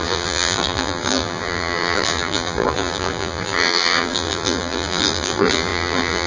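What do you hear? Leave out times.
Scattered small clicks and taps of plastic parts on the Excellent Toys Ptolemy super-deformed Optimus Prime figure as its pieces are moved and snapped into place by hand.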